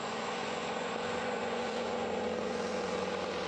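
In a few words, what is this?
airplane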